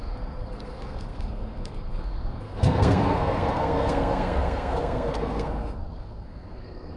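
Road vehicle noise: a steady low rumble, joined about two and a half seconds in by a louder rushing noise that stops abruptly about three seconds later.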